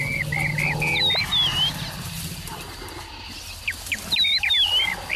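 Birds singing in runs of quick repeated chirps and short whistled phrases, loudest in the second half, over a low steady rumble from an African bush elephant that lasts about the first two seconds.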